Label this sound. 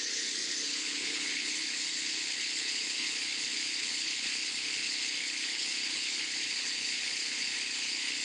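generator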